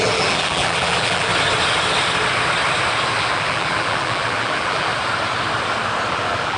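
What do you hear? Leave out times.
A train passing on the track.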